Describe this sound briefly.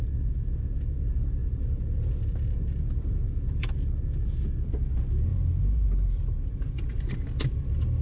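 Turbocharged 1.8T 20-valve four-cylinder engine of a Mk2 Golf GTI revved up and held at high revs.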